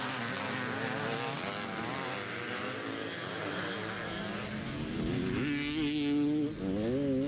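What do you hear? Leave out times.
Several classic motocross bikes racing, their engines revving up and easing off with overlapping notes.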